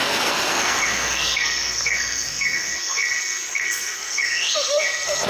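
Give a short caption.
Outdoor ambience of several birds calling: repeated rapid chirp series and sweeping whistled calls, with a pulsed call in two runs.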